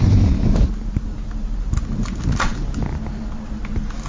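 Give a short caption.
Knife tip cutting into the cellophane shrink-wrap on a plastic CD jewel case: scattered small clicks and crackles of plastic.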